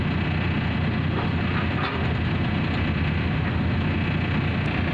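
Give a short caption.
Komatsu 450 excavator's diesel engine running steadily.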